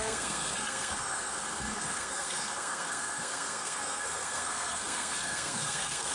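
Water running steadily from a bathroom sink faucet while a face is rinsed under it.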